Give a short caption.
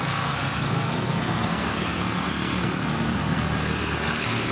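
Steady road traffic noise mixed with wind rushing over the microphone of a moving bicycle.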